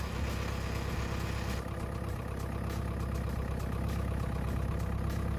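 Diesel engine of a JCB Robot 260T Eco tracked skid steer loader idling steadily, heard close up at the open engine bay.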